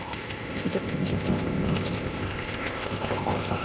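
Railway train noise: a steady low rumble with many irregular metallic clicks and rattles.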